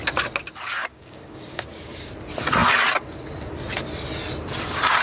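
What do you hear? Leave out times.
Steel trowel scraping lime mortar from a bucket and pressing and smoothing it into a hole at the foot of a plastered wall, in repeated short scrapes.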